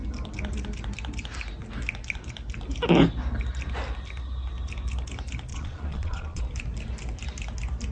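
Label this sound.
monkey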